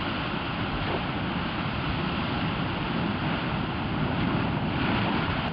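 Ocean surf rushing and breaking through a narrow channel between rock shelves, with wind rumbling on the microphone; the surge is loudest about five seconds in.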